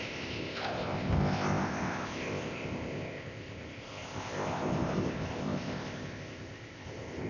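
Wind blowing on the microphone over surf on the shore, a rushing noise that swells and eases twice.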